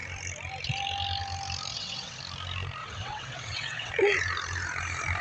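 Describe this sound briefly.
Low, steady rumble of a vehicle driving on a rough road.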